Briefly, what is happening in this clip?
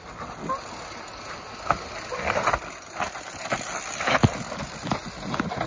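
Mountain bike clattering down a rough, rooty dirt trail past the camera: irregular knocks and rattles from the tyres, frame and suspension hitting roots, loudest as the rider passes close.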